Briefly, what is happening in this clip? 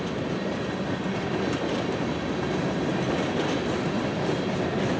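A freight train's cars rolling past at speed.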